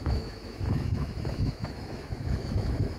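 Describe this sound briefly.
Outdoor street ambience with wind rumbling irregularly on a handheld phone's microphone, plus a faint steady high-pitched tone.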